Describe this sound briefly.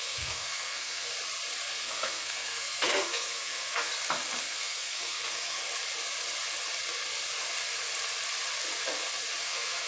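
Chopped vegetables and tomato sizzling as they are sautéed in a pan.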